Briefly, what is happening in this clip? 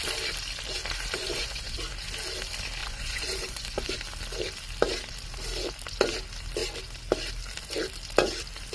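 Chopped onions frying in hot oil in an iron kadai, a steady sizzle throughout.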